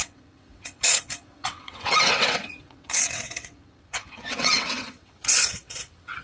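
Plastic pull-along toy dog drawn across a carpet by its cord, its wheel mechanism clacking in short, uneven bursts, roughly two a second, as the wheels turn.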